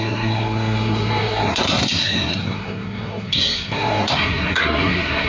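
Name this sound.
hammer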